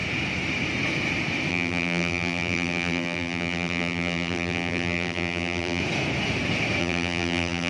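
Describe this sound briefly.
A freight train passing at close range.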